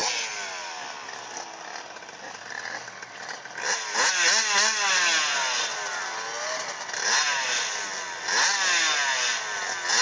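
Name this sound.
motorcycle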